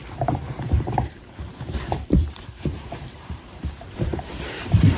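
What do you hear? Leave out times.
Rottweiler puppy wrestling on its back with a person's hand on carpet: scuffling, rustling and bumping of paws and body.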